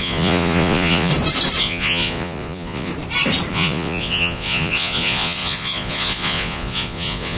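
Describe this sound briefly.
Canaries and goldfinches in an aviary fluttering their wings in short flights, with short high chirps scattered throughout.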